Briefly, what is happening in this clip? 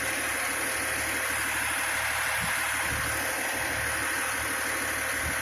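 Fire engine's diesel engine idling steadily close by.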